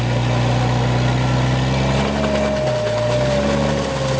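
Off-road 4x4's engine revving under load as its wheels spin in deep snow; the revs dip and climb again about two and a half seconds in. A thin whine falls slightly in pitch through the second half.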